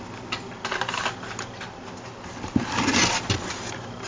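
Blister-carded die-cast toy cars being handled and pulled out of a cardboard shipping case: light clicks and plastic-and-card rustling, with a longer rustle about three seconds in.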